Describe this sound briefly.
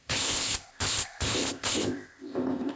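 Spray paint hissing in many short bursts as a motorcycle hub is painted.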